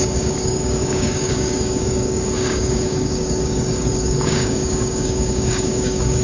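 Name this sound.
insects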